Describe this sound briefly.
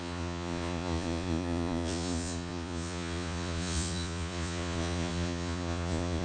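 Freight cars rolling past close by: a steady rumble of steel wheels on rail with clickety-clack, broken by a few brief high-pitched wheel squeals.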